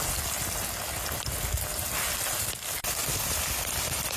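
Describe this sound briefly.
Breaded chicken nuggets deep-frying in hot oil in a pan: a steady sizzle dotted with sharp crackles and pops.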